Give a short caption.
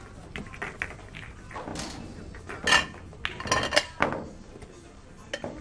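Billiard balls clacking against one another as they are gathered and set into a triangle rack on the pool table.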